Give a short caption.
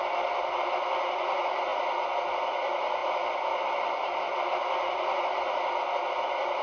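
Sound decoder of a Lenz gauge 0 model of a V 60 diesel shunting locomotive playing its diesel engine sound through a small loudspeaker.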